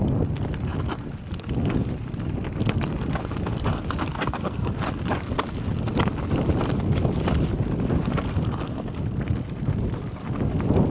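Mountain bike rattling and clattering over a rough, rocky dirt trail, with many quick sharp knocks that are thickest through the middle. Wind rumbles on the camera microphone throughout.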